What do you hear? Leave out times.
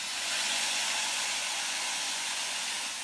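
Peppercorn A1 steam locomotive 60163 Tornado hissing steam loudly from its open cylinder drain cocks as it moves off slowly.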